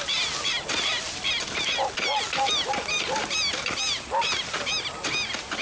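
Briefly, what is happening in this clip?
A flock of birds calling.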